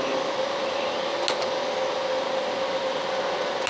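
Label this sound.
arrow impact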